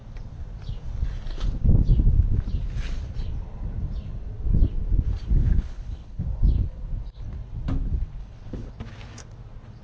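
Footsteps and handling noise: irregular low thumps and knocks as plastic nursery pots are moved and set down. The loudest knock comes about two seconds in, with another around five seconds.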